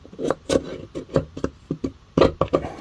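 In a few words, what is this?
piston ring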